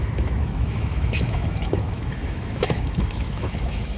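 Handling noise as someone climbs into a car's driver's seat through the open door: a few faint clicks and knocks over a steady low rumble.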